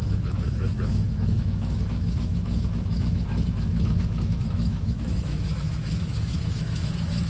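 Triumph Stag's 3.0-litre V8 engine running steadily on choke, warming up after its first cold start in a while.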